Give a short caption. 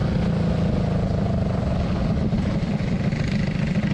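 Racing kart engine running hard, heard from on board the kart, a loud steady drone whose pitch rises and falls as the kart goes through the turns.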